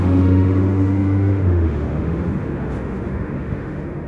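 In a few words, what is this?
vehicle engine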